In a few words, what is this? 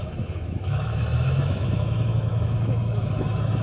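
truck engine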